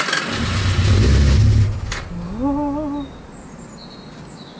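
Suzuki GS250FW motorcycle's electric starter cranking the engine, which then fires with a low rumble for about a second and a half and dies out about one and a half seconds in, without catching. A short hummed tone follows.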